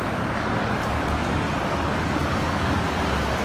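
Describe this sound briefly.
City street ambience: steady road traffic, an even rumble and hiss.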